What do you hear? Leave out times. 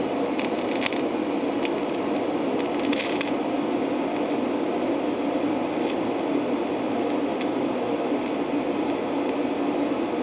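A Scotch-Brite pad rubbing over a radiator's metal tank in uneven strokes.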